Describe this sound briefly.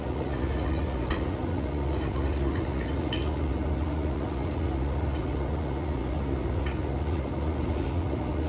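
Steady low hum in a small room, with faint, scattered scratching strokes of a razor cutting through lathered stubble.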